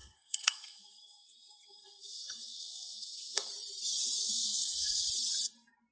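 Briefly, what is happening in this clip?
Liquid being poured into glass bottles.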